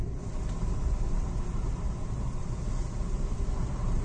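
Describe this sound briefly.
Steady low rumble of a moving road vehicle: engine and tyre noise while driving along.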